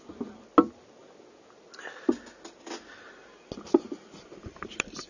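Scattered light clicks and taps of small tools being handled and set down on a hard work surface, the sharpest about half a second in, a few more later.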